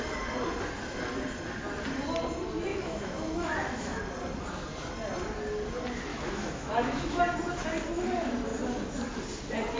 short soundwalk through diy store on christmas eve
the city, the country & me: december 24, 2011
Berlin, Germany, 24 December 2011, 13:10